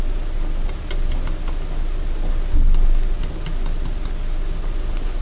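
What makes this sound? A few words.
clicks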